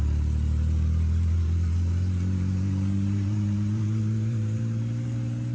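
A car engine heard from inside the cabin, its note rising slowly and steadily as the car accelerates.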